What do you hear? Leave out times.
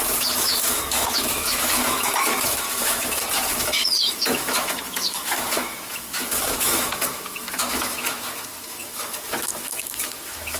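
Caged songbirds: a few short, high chirps and calls scattered over frequent small clicks, taps and rustles.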